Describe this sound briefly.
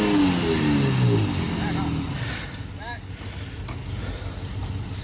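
Pickup truck engine revving up hard and easing off during a tow-strap pull to free a truck stuck in mud.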